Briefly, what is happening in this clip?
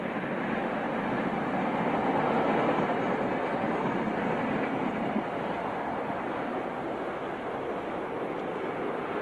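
Loud, steady vehicle and rail running noise in traffic.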